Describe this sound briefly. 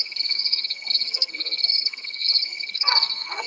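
Chorus of insects and frogs.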